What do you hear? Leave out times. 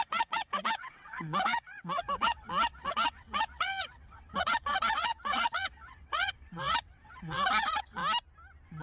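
A flock of geese calling overhead: many short, overlapping honks and barks, each rising and falling in pitch, with no break.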